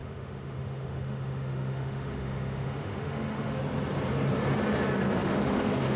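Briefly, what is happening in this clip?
Matisa track tamper running along the line under its own diesel power.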